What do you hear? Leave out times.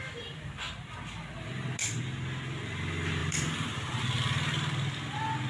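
Large steel tailor's shears snipping cloth.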